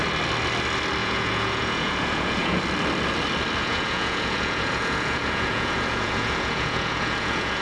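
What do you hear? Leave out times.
Hitachi tracked excavator running steadily under load, its engine and hydraulics working a pile-driving attachment on the boom as it drives a wooden breakwater pile. A fast, even vibration with a steady high-pitched whine over it.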